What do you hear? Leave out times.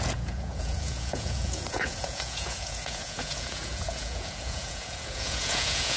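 Food sizzling and frying in a clay pot while it is stirred with a wooden spoon, which scrapes and knocks against the pot.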